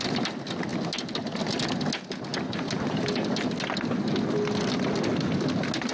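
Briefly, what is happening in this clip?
Hailstorm: hailstones pelting a wooden deck, a dense steady hiss full of sharp clicks and ticks from individual stones striking.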